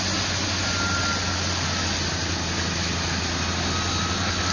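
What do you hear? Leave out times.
A large tractor's engine running steadily under load, driving a front-mounted forestry mulcher that shreds brush and small trees: a constant low hum over a dense grinding noise.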